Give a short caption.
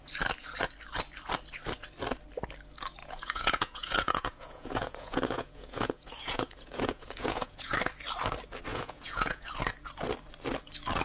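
Close-miked biting and chewing of thin moulded ice: a dense, continuous run of crisp crunches and cracks as the ice shatters between the teeth.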